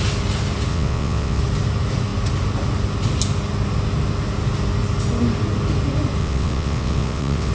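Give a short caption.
Steady low hum of a restaurant's air-conditioning and ventilation, with a faint held drone in it and a couple of faint clicks.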